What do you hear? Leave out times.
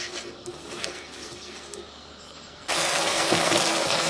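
Mutton curry cooking in a nonstick pan.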